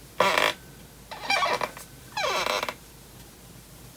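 Three short squeaks of something rubbed across a dry-erase whiteboard, the last falling in pitch.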